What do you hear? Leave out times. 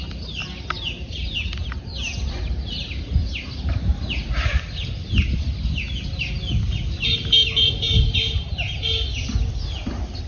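Chickens clucking and cheeping: a steady run of short, falling chirps, over a low rumble on the microphone.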